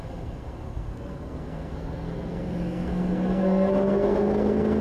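A road vehicle approaching on the street, its engine and tyre noise growing steadily louder through the second half.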